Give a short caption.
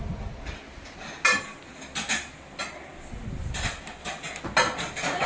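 Dishes clinking.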